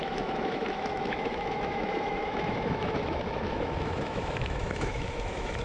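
BajaBoard S2 Atrax electric all-terrain skateboard climbing a dirt trail: a steady electric-motor whine over the rumble of its 8-inch wheels rolling on dirt and gravel, with scattered small clicks and one louder knock near the end.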